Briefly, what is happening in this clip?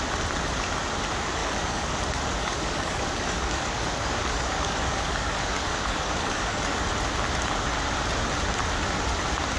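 Steady rain falling, an even hiss with scattered small ticks of drops.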